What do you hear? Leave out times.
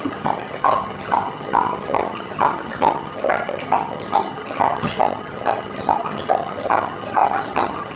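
Large dog lapping water from a tall bowl.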